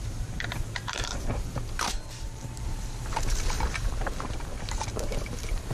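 Wind rumbling on the camera microphone, with reed and cattail stems brushing and clicking against the camera. A sharp crack about one and a half seconds in is the loudest sound.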